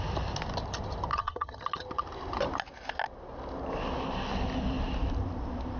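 A landing net being handled: a quick run of sharp knocks and clatters between about one and three seconds in, over a steady low rumble.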